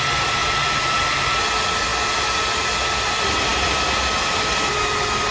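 Cordless heat gun running steadily, its fan blowing hot air with a faint high whine over the rush, shrinking heat-shrink tubing onto a PVC pipe.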